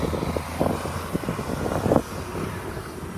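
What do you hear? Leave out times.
Astra HD9 truck tractor's diesel engine running as the truck pulls away, with wind buffeting the microphone in irregular thumps.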